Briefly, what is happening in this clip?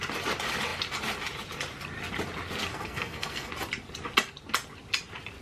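Close-miked chewing and wet mouth sounds of people eating fried chicken and fries.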